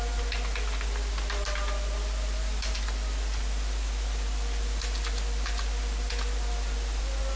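Computer keyboard keys being typed, scattered clicks coming a few at a time with pauses between them, over a steady low hum.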